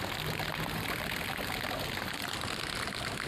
Stadtkern, Essen, Deutschland - essen, kettwigerstr, water play fountain
At the city pedestrian area. The sound of a playful water fountain, that can be activated by the feet.
In der City Fussgängerzone. Der Klang eines Wasserspiels, das mit den Füßen aktiviert werden kann. Im Hintergrund Passanten und Verkehr von einer kleinen Nebenstraße.
Projekt - Stadtklang//: Hörorte - topographic field recordings and social ambiences
Essen, Germany, 4 April, 15:10